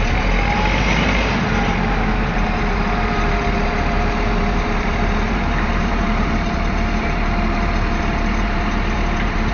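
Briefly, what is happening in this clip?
Heavy diesel engines of an excavator and a crawler bulldozer working under load, pitch rising and falling as they pull.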